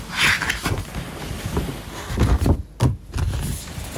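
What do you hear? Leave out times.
Soft rustling and light tapping of glossy paper and card as an album's pages and poster are handled.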